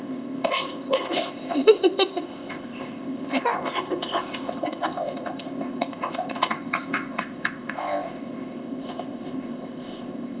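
Baby laughing and giggling in short bursts of laughter mixed with babbling, loudest about one and a half seconds in, with a steady low hum underneath.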